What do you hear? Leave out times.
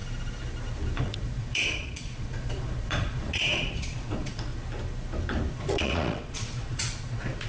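Scattered clicks and clinks of hand tools working Torx bolts out of a Chrysler 42RLE transmission valve body, with about half a dozen sharper knocks of metal parts being set down.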